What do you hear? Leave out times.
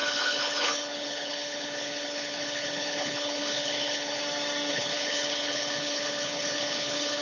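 Bandsaw running with a steady motor hum while its blade cuts through a block of wood, the cutting noise rising and falling as the wood is fed and turned.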